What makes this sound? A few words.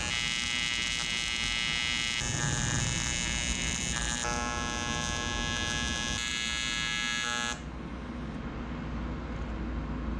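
TIG welder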